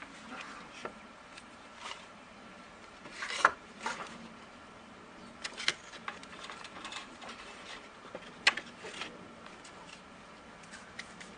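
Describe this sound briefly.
Dry wooden sticks knocking and rattling against each other as they are pulled from a leaning pile of branches, in irregular sharp clacks.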